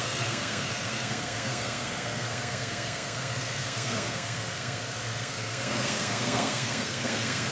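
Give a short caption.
Pressure washer spraying a car's body: a steady hiss from the water jet over the constant hum of the machine running.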